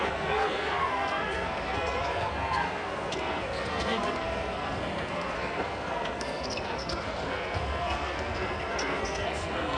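Live college basketball game in an arena: sneakers squeak in many short chirps on the hardwood court and the ball is dribbled, over a steady murmur of crowd chatter.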